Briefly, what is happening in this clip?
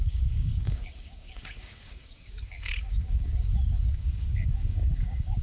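Wind buffeting the microphone beside open water: an uneven low rumble that rises and falls in gusts.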